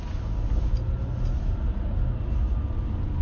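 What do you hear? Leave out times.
Car driving on wet city streets.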